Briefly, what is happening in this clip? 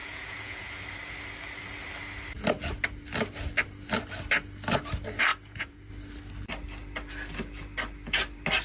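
Kitchen knife chopping green onions on a plastic cutting board.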